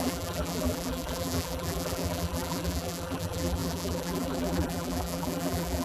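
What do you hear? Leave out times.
Tractor-driven maize sheller and dehusker thresher running while threshing corn cobs, a steady dense mechanical rush.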